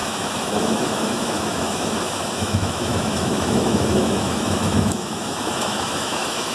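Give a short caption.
Thunderstorm heard from inside a camper: steady heavy rain on and around the camper, with low rolling thunder swelling several times.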